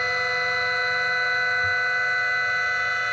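CNC milling machine running a thread mill through aluminium under flood coolant, heard faintly as a steady whine made of several held tones over a light hiss.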